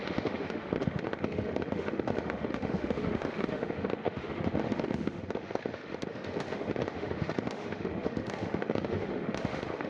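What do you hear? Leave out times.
Many fireworks going off at once across a town, an unbroken barrage of overlapping bangs and crackles with no pause and no single shot standing out.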